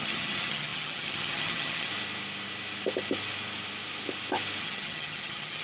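Light handling taps of a small resin doll and its plastic accessories: three quick taps about three seconds in, then a sharper knock a little over a second later, over a steady background hiss and hum.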